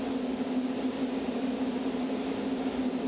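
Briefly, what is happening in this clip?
Steady hum and rushing air of a paint booth's ventilation, mixed with the hiss of a gravity-feed spray gun spraying base coat.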